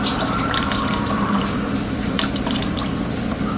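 Small, irregular drips and splashes of water in a glass bowl as a cat drinks from it, over a steady low hum.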